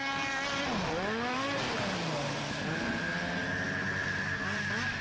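Snowmobile engine running at high revs while skimming across open water; its pitch drops sharply about a second in and climbs back, dips once more, then holds steady with a high whine.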